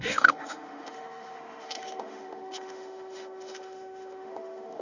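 A steady, faint electrical hum made of several fixed tones, with light rustling and scattered soft ticks from movement and handling in a small enclosed space. A brief louder rustle comes under half a second in.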